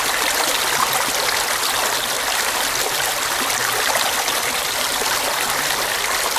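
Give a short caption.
Shallow stream running over and between rocks, a steady rush and trickle of water.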